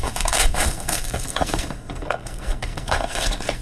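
Plastic wrap being torn and crinkled off a trading-card box, dense for about two seconds, then sparser rustles and handling of the cardboard box and a foil-wrapped pack.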